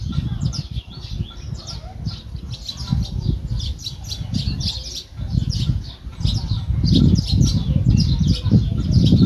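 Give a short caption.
Sparrows chirping in a rapid, continuous stream of short, high chirps.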